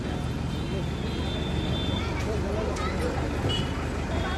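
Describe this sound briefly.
Bus engine idling with a steady low rumble.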